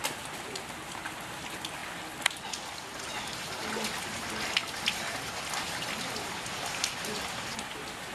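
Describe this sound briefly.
Light rain falling on puddles and wet pavement: a steady patter scattered with sharp drip ticks.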